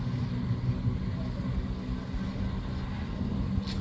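Chevrolet Blazer SUV's engine running steadily under load as it pulls through deep, loose sand, where it had dug itself in.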